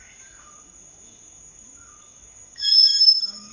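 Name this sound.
animal call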